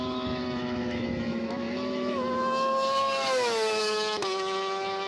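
Sport motorcycle engine at high revs running along the circuit's straight, its pitch dropping as the bike passes by about three and a half seconds in, then holding lower as it goes away.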